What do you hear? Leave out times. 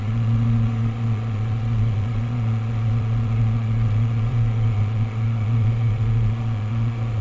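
2005 Mercury 25 hp two-stroke outboard running, heard first underwater beside the spinning propeller as a dense churning noise.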